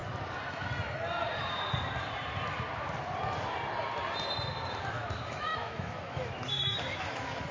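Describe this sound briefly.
Sounds of a volleyball rally in a large gym: many overlapping voices of players and spectators calling out, with short high squeaks of sneakers on the court floor several times and sharp knocks of the ball being played.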